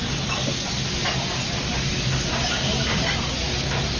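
Slices of Kobe beef sizzling steadily on a hot steel teppanyaki griddle, with a few short scrapes and taps of a metal spatula against the plate as the meat is pushed about.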